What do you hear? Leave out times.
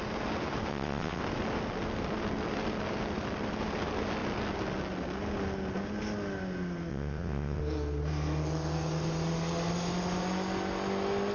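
F1600 formula race car's four-cylinder engine heard from on board, running hard at high revs.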